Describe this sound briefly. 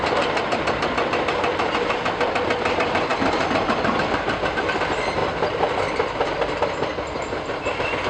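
Demolition excavators breaking up a concrete bridge.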